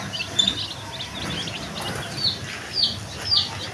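Chicks peeping over and over in a run of short, high calls that each fall in pitch, about two a second.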